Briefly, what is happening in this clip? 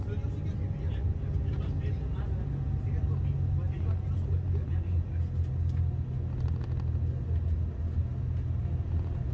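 Steady low road and engine rumble heard from inside a moving vehicle at highway speed.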